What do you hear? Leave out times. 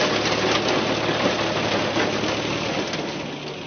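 Massey Ferguson 275 tractor's four-cylinder diesel running steadily under load, pulling a rotary tiller through the soil.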